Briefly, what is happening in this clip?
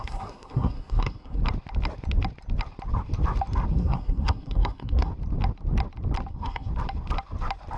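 A dog running fast on a dirt trail, heard from a camera strapped to its back: a quick, steady patter of paw falls with the camera jostling at each stride.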